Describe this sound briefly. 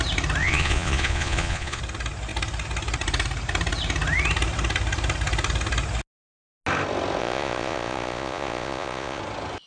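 An engine running with birds chirping over it, cut off and later taken up again, with a stretch in between of a small motor's steady, wavering whine over a hiss of running water.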